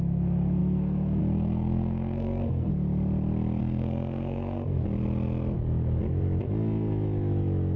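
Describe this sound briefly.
Ducati Scrambler 800's air-cooled L-twin engine under way.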